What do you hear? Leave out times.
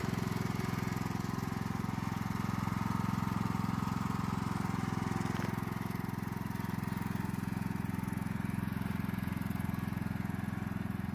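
Riding lawn tractor's small petrol engine running steadily as it drives off towing a logging arch.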